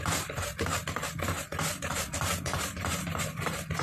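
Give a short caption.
Hand rolling and patting a soft ball of jowar (sorghum) dough on a steel plate: a quick run of soft slaps and scrapes.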